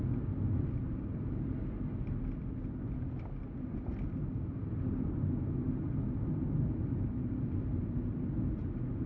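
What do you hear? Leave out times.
A car driving steadily on an asphalt road, heard from inside the cabin: a low, even rumble of engine and tyre noise.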